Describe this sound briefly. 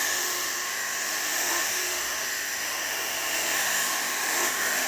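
Electric dog grooming clippers with a number 4 blade running in a steady hum as they clip a Yorkshire terrier's coat.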